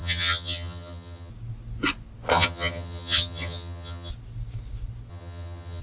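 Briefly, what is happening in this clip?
Sheets of lined notebook paper rustling and crackling as they are lifted, folded back and pressed flat.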